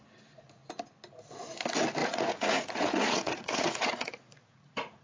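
Cardboard toy box being torn open with a butter knife: a few light clicks, then a run of ripping and crinkling from about two seconds in, lasting about three seconds.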